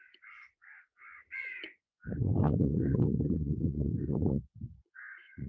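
An animal calling, about six short harsh calls in quick succession, then one more about four and a half seconds in. Between them comes a louder low rustling noise lasting about two seconds.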